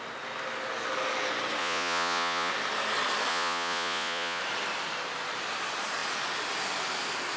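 Road traffic on a multi-lane city street, a steady rush of tyres and engines that swells about half a second in as vehicles pass, then holds.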